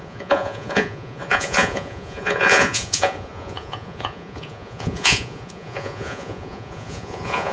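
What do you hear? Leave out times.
Handling noise as a Rega RB251 tonearm is taken out and a Rega Planar 3 plinth is tipped up and lifted: irregular small metallic clinks and clicks.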